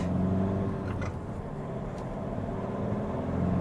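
Kia Stonic's 1.6-litre four-cylinder common-rail diesel heard from inside the cabin, pulling steadily as the car accelerates and rising a little in pitch and loudness toward the end. It has a slight drone, with a light rattle that the driver puts down to the combustion.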